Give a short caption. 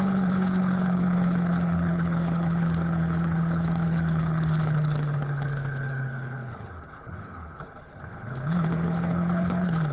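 Yamaha R3's 321 cc parallel-twin engine pulling steadily at road speed, heard from the rider's seat.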